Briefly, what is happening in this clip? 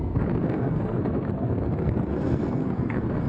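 Heavy wind rumble on the camera's microphone from riding along at speed.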